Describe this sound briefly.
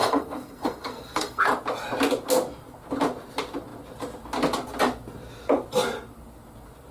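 Handling clatter of plastic and metal.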